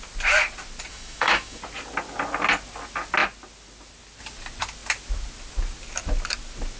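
Scattered clicks, taps and knocks of hand tools and small parts being handled, with a few short rustles; the loudest, sharpest knock comes nearly one and a half seconds in.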